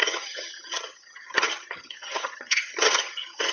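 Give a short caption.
Close-miked crunching and wet chewing of reshaped ice coated thickly in matcha tea and milk powder: irregular sharp crunches as the ice is bitten and broken, with wet, slushy mouth sounds between them.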